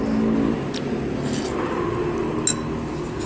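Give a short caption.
A motor vehicle engine running, its pitch stepping up and down a few times.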